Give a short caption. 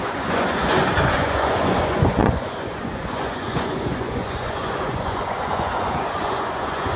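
Container freight train wagons rolling past at close range: a steady rumbling rush with the wheels clacking in irregular thumps, and a couple of brief high squeals.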